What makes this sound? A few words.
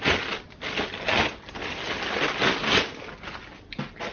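plastic bag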